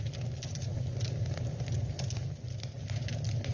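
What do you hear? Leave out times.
Wood fire burning in a fireplace, crackling with frequent sharp pops over a steady low rumble.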